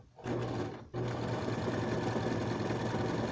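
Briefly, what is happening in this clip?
Electric sewing machine stitching a zigzag line through a sheet of paper, the upper thread tension set to 5.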